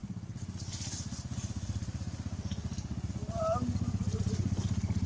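Small engine running with a fast, even pulse, growing steadily louder toward the end, with a brief high squeak about three and a half seconds in.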